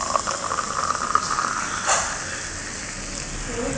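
A carbonated drink poured from a glass bottle into a glass, the pour tailing off in the first half second, then the foam fizzing in the glass. One light click about two seconds in.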